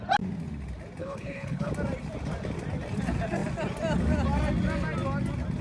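Cars' engines running at idle, with a low rumble that grows louder about three and a half seconds in, under people talking.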